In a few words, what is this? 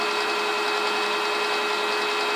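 milling machine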